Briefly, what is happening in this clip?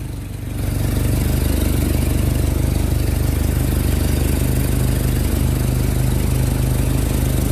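A WWII-type Jeep's four-cylinder flathead engine idling steadily, running on a freshly rebuilt fuel pump and carburettor.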